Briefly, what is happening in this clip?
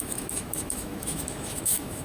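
Steel tweezers clicking and scraping against the small steel pins inside an Assa 700 lock cylinder housing as the pins are taken out. The sound is a scatter of faint, sharp metallic ticks.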